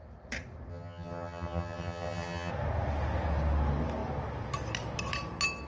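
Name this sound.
cutlery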